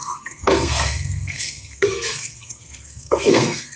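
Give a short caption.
Wooden spatula stirring wet, saucy macaroni with egg yolk and cheese in a frying pan.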